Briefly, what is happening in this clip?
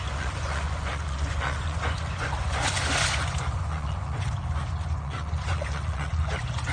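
A hunting dog vocalizing over a steady low rumble.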